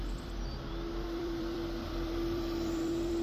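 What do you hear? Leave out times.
Truck-mounted street sweeper on a Mercedes-Benz chassis working the street, its engine and sweeping gear running with a steady whine.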